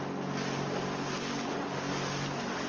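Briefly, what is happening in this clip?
Motor of a very small open boat running steadily under way, a constant drone, with a dense rush of wind and water over it.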